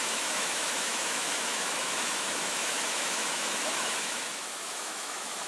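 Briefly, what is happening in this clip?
Waterfall rushing down a narrow rock chute, a steady full rush of water.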